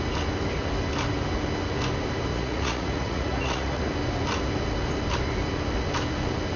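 Steady low background hum with faint, sharp ticks repeating at a fairly even pace, a little more often than once a second.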